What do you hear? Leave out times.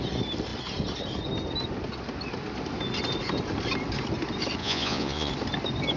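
Bulldozer at work: its engine runs steadily under a continuous clatter of clanks and scrapes from its tracks and the rock.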